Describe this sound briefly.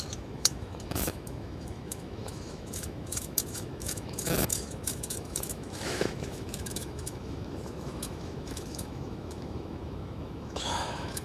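Camping cooking gear and food packets being handled and set out on a towel: scattered light clicks, taps and scrapes with some rustling, a few louder knocks among them.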